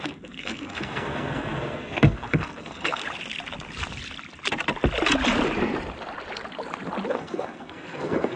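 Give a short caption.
Paddle strokes and water splashing and sloshing against a kayak on a river, with the rush of choppy current growing louder and steadier in the later part as the boat runs a riffle and waves break over the bow.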